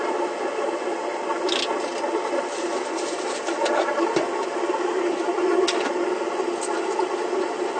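Steady kitchen-appliance hum from a motor running with a fixed pitch. Several short clicks and knocks of cooking work come through over it, the loudest a sharp knock a little before the halfway point.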